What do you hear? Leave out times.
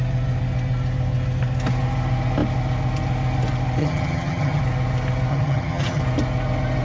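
Fishing boat's engine droning steadily, with a strong low hum.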